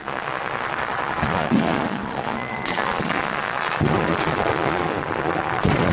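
Blank gunfire in a WWII battle reenactment: several sharp shots at irregular intervals, each trailing off in a rumbling echo, with three louder reports standing out.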